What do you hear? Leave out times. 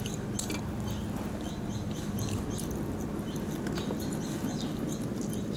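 Close-miked mukbang eating of crispy deep-fried pork knuckle: chewing, crunching of the crispy skin and wet mouth and finger noises, heard as many small crackles and clicks.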